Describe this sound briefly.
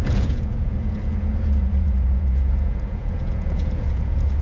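Scania S500 truck's engine running under way with a steady low rumble, heard from inside the cab.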